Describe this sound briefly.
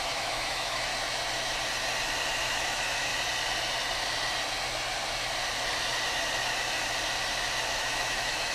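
Hair dryer running steadily on its cool setting at medium speed: a constant rush of air with a faint steady whine.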